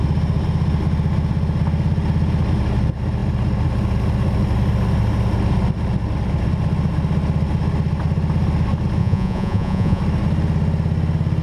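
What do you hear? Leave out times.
Harley-Davidson Road King's V-twin engine running steadily on the move.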